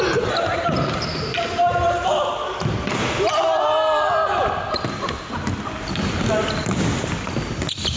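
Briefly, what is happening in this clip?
Indoor floorball game in a sports hall: players' voices call out and echo around the hall, with scattered knocks of plastic sticks and ball on the wooden floor.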